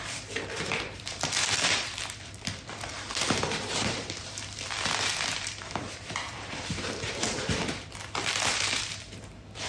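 Crisp crust of a freshly baked wheat loaf crackling faintly under the fingers as the loaf is pressed and turned over on a wooden cutting board, in short scattered bursts, the loudest about one and a half seconds in.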